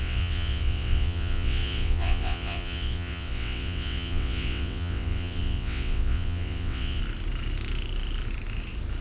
Frogs chirping, In Wetland Park